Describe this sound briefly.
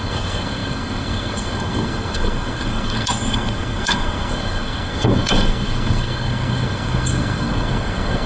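Hand tools clinking against engine parts, a few sharp metallic clicks spread out, over a steady low background hum.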